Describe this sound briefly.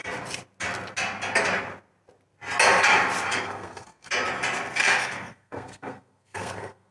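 Steel rolling shutter curtain rattling as it is pushed up and pulled by hand and with a hooked rod, its slats coiling onto the drum.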